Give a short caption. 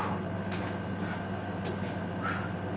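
Sneakers landing on a tiled floor during standing kicks.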